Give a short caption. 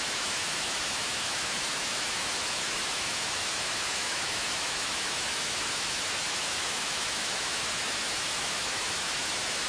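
KSLV-II 7-tonne-class kerosene/liquid-oxygen rocket engine in a hot-fire test, burning steadily: a loud, even rushing noise, strongest in the high range, with no change in level or pitch.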